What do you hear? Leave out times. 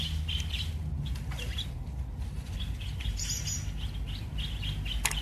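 Small birds chirping in short repeated calls over a steady low rumble, with scattered clicks and rustles from handling the plastic drone and its foam packaging.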